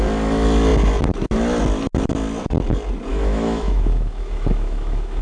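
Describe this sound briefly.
Yamaha YZ250 two-stroke single-cylinder dirt bike engine revving up and down under throttle as the bike picks its way over rock.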